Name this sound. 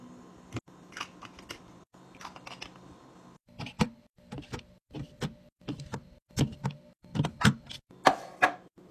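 plastic containers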